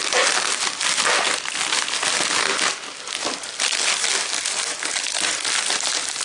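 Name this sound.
plastic packaging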